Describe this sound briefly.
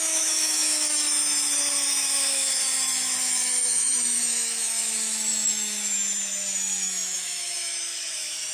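Washing-machine brushed (universal) motor running on direct 220 V mains with no speed control, a high steady whine of several tones at full speed: a bench test showing the motor works.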